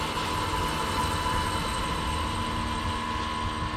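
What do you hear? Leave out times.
Motor of a small wooden boat running steadily under way, a constant drone with a low hum.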